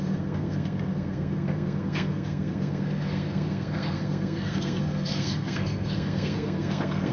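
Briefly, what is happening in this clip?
A steady low mechanical hum from a running machine, with faint soft rubbing and light clicks on top.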